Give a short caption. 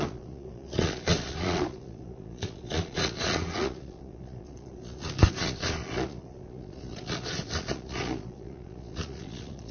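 Knife slicing through a sweet onion on a wooden cutting board: a crunchy cutting stroke.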